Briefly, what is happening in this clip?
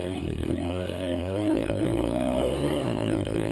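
Mini dirt bike engine being ridden hard, its pitch repeatedly rising as the throttle opens and falling as the rider backs off through the bends.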